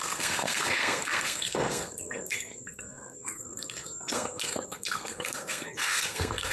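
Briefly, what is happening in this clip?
Close-miked eating: wet chewing, smacking and biting as mutton head curry with rice is eaten by hand, meat pulled off the bone in irregular bites.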